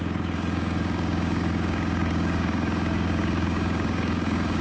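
Small gasoline engine driving a water pump, running steadily at a turned-down throttle.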